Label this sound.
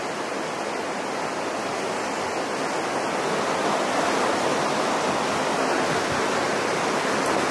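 flowing water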